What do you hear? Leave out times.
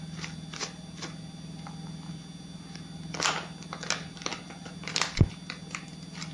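Light crinkling and rustling of a foil-lined plastic spice packet as a spoon is dipped into it.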